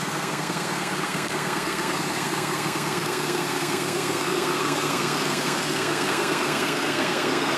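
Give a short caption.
Ford 8N tractor's four-cylinder flathead engine idling steadily.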